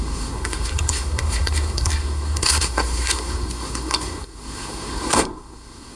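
Paper owner's manual being handled and its pages leafed through, with scattered light rustles and clicks, and one sharp click about five seconds in.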